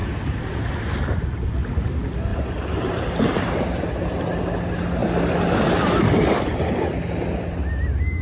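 Outdoor beach ambience: small waves lapping on the Lake Michigan shore, with wind buffeting the microphone. The sound swells to a louder rush about two-thirds of the way through.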